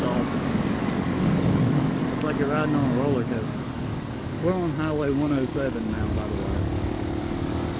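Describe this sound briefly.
Yamaha TW200's air-cooled single-cylinder four-stroke engine running as the bike is ridden.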